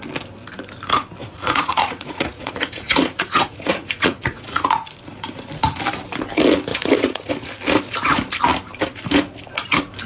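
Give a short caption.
Crushed ice crunched between the teeth in quick, irregular crackles, mixed with the crinkle of a plastic zip-lock bag as fingers dig pieces of ice out of it.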